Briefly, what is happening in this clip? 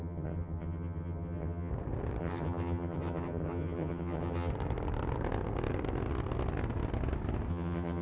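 Falcon 9 first stage's nine Merlin engines in flight.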